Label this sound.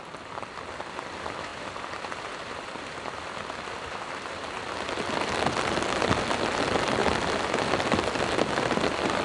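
rain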